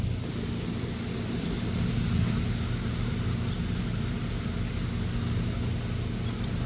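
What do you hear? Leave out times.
Steady low mechanical hum of a running engine or motor, holding one pitch.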